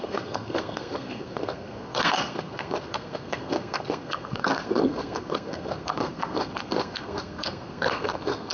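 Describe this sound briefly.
Raw capsicum (bell pepper) being bitten and chewed: a run of short, crisp crunches with wet chewing between them.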